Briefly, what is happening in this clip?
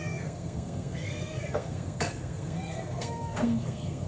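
Domestic cats meowing over and over to beg for their dinner.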